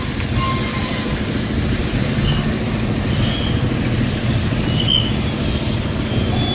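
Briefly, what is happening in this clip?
Outdoor town ambience of steady distant traffic rumble with wind buffeting the microphone.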